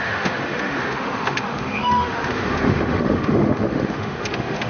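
Inside the cab of a 1997 Chevrolet K1500 Z71 pickup on the move: the fuel-injected V8 running steadily under road and wind noise, with a few faint clicks.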